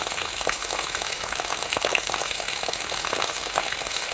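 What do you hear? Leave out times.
Tabletop pot fountain: a thin stream of water pouring from a tilted jug into a small bowl and trickling over into the basin below, a steady, unbroken splashing trickle.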